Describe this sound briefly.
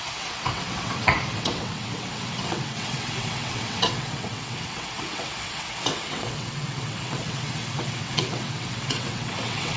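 Vegetables (sliced kamansi and string beans) sizzling as they are stir-fried in a wok, with a metal spatula scraping and clinking against the pan.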